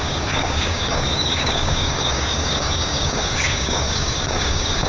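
Crickets chirping in a steady high-pitched chorus, one of them pulsing in a regular beat, with soft footsteps of someone walking about twice a second.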